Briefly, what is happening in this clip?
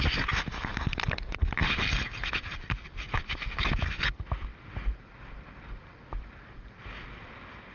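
Horse's hoofbeats thudding at a regular stride under wind rushing over a GoPro carried by the ridden horse.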